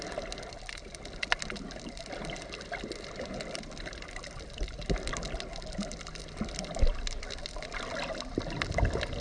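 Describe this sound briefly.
Underwater sound heard through a GoPro's waterproof housing: muffled water movement against the case, with a steady scatter of sharp clicks and crackles.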